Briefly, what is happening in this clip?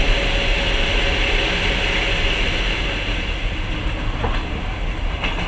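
Passenger train running at speed, heard from inside a carriage: a steady, heavy rumble of wheels on rails with a few sharp clicks from the track.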